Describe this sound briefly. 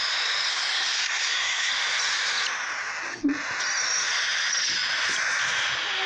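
Three-to-four-week-old cockatiel chicks giving harsh, hissing begging calls almost without pause.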